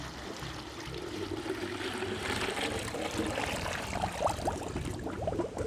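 Water poured from a large metal pot into a plastic bucket, a steady splashing pour, with short rising gurgles in the last couple of seconds as the pot is tipped up to empty.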